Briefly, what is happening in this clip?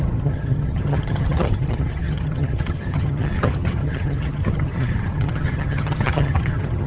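A mountain bike descending a rough enduro trail: heavy wind rumble on the microphone, with frequent sharp clicks and knocks from the bike rattling over the ground.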